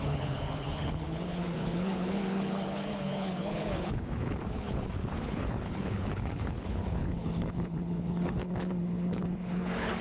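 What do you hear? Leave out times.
Multirotor drone's electric motors and propellers buzzing up close, heard from the camera mounted on the drone, the pitch wavering up and down as the motors speed up and slow. Wind noise on the microphone throughout.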